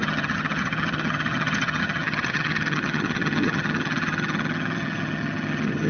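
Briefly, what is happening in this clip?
Single-cylinder diesel engines of two-wheel walking tractors running hard while pulling loaded trailers through deep mud.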